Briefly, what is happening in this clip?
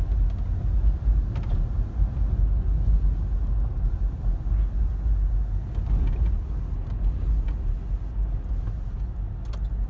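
Low, steady rumble of road and engine noise inside a Chevrolet's cabin as it drives slowly.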